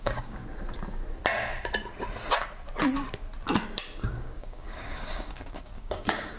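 Pull-tab lid peeled off a can of raw shrimp in chili sauce, a few short scraping and tearing noises, then the can tipped over and the sauce and shrimp pouring out onto a plate.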